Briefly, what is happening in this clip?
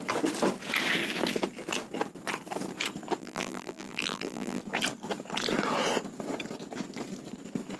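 Close-miked eating sounds of a man chewing mouthfuls of chicken, rice and raw vegetables: many short crunches and wet mouth clicks.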